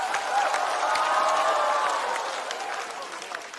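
Studio audience applauding, with a few voices calling out over the clapping; the applause dies away toward the end.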